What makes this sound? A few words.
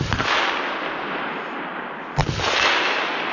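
rifle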